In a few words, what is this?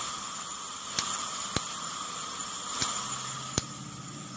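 gas torch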